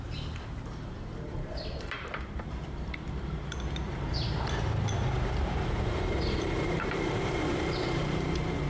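Chopsticks and spoons clinking against ceramic bowls and plates during a meal: a few sharp clinks over a steady low background rumble.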